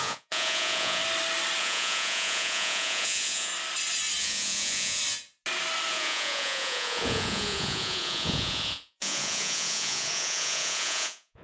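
Angle grinder grinding steel on the machine's freshly welded frame: a loud, steady grinding hiss that breaks off abruptly several times, its pitch sinking slowly in one stretch as the disc is pressed in. Near the end comes a single heavy clunk.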